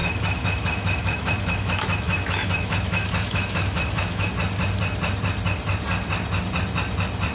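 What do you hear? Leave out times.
Electric kettle boiling instant noodles: a steady bubbling rumble with a low hum under it.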